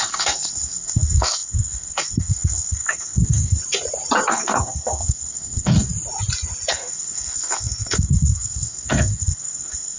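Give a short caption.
Steady high-pitched insect drone, with irregular low thuds and short knocks as oil palm fruit bunches are pitched up onto a truck's load and handled with poles.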